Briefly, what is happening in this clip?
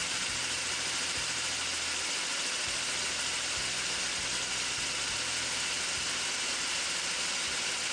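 Home-built LEGO pneumatic compressor, several electric motors driving pneumatic pumps, running steadily as it fills the air tanks. Its turbo mode has just switched off above 35 psi, so the motors are on 9 volts and run a bit slower.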